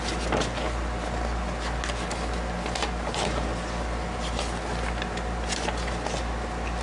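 Paper pages of a model kit's instruction manual being handled and turned by hand: scattered short rustles and light taps over a steady low hum.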